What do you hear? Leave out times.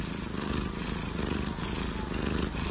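Ginger tabby cat purring steadily and close up while its head is stroked, a contented purr.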